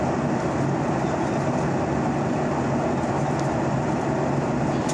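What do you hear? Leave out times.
Steady in-flight cabin noise of an airliner: the constant drone of the engines and rushing airflow heard inside the cabin, with a low hum running through it.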